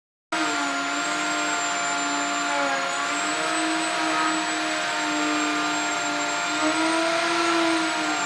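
Router running at full speed in a slab-flattening sled, its bit surfacing a wood-and-epoxy slab. It starts abruptly just under half a second in, and its steady whine sags briefly in pitch twice as the bit takes load.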